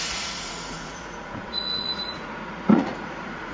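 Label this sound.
vacuum sealer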